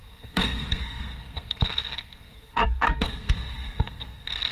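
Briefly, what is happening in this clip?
Aerial firework shells bursting.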